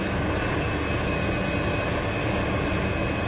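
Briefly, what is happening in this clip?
Heavy diesel engines of a Liebherr R974 crawler excavator working while loading a Caterpillar 769D dump truck: a steady engine drone with a thin high hydraulic-like whine that comes and goes.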